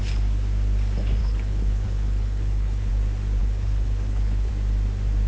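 Steady low electrical hum with faint hiss, with a faint click about half a second in.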